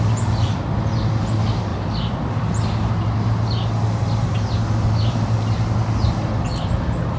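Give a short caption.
Small birds chirping over and over in short, high, slightly falling notes, over a steady low hum.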